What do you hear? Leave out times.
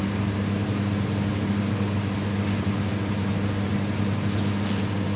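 Steady low mechanical hum of kitchen equipment, such as an extractor fan or appliance motor, running evenly.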